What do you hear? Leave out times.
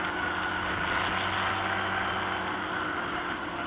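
Vintage farm tractor's engine running steadily at road speed, heard from on board the tractor.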